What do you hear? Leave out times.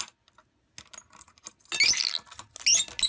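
A pink plastic clothespin with a metal ring clattering and jingling against the inside of a metal cooking pot as a small parrot tosses it about, in about four short bursts of clinks and rattles.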